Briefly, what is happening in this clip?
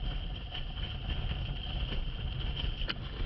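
Wind buffeting the microphone of a camera mounted on a moving windsurf rig, a heavy steady rumble, mixed with the rush and splash of a windsurf board planing over choppy sea. A few sharp ticks.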